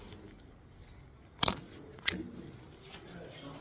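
Two sharp knocks about two-thirds of a second apart, over a low background murmur.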